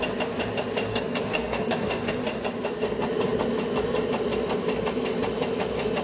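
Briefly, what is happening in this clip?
PM Research 6CI model horizontal steam engine running steadily on steam from a copper vertical fire-tube boiler, with rapid, even exhaust beats.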